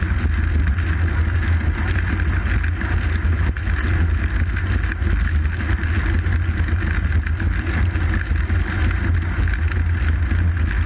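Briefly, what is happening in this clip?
Road rumble and wind buffeting picked up by a camera mounted on a bicycle's seat post while riding on asphalt: a loud, steady low rumble that does not change.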